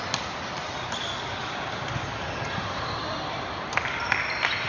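Badminton rackets striking a shuttlecock in a doubles rally: one sharp hit early on, then a quick flurry of hits a few tenths of a second apart from about four seconds in, with a few short shoe squeaks. Steady hall chatter underneath.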